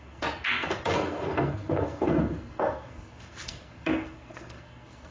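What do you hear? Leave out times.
Pool balls striking each other and knocking into cushions and pockets.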